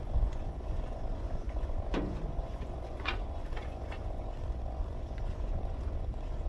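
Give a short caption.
Steady rumble of wind on the microphone and bicycle tyre noise while riding along an asphalt cycle path, with a constant mid-pitched hum underneath.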